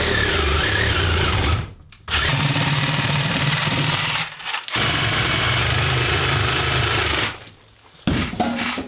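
Electric power saw cutting along a marked line. It runs steadily, breaks off for a moment about one and a half seconds in and again midway, then stops for good near the end.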